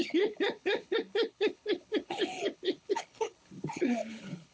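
Young girl giggling in a long run of quick "ha-ha-ha" pulses, about five a second, trailing off about three and a half seconds in. A short falling vocal sound follows.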